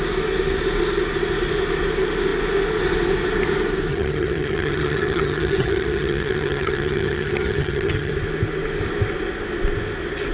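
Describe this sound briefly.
Heavy rotator tow truck's diesel engine running steadily while its boom is worked, with a few light clicks.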